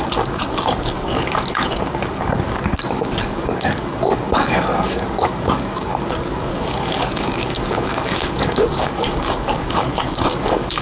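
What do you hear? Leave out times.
Close-miked chewing and biting of roast lamb on the bone: wet mouth clicks, smacks and occasional crunches in quick, irregular succession.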